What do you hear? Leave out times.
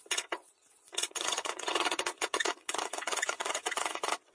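Chef's knife chopping shallots and garlic on a wooden cutting board: runs of quick knocks broken by short pauses.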